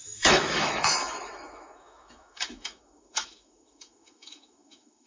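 A single rifle shot from a Swedish M96 Mauser in 6.5×55 mm: a loud crack just under half a second in with a rolling echo that dies away over about a second, and a second, weaker sharp crack about half a second after the shot. A few faint light clicks follow around two and a half seconds in.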